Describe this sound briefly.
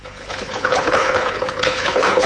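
A round pot being stirred by hand: quick, rapid scraping strokes against its inside, with a faint ringing from the pot.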